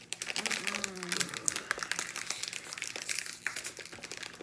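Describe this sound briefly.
Hello Panda biscuit box's inner snack wrapper crinkling and crackling in the hands as it is pulled open, in a rapid, continuous run of crackles.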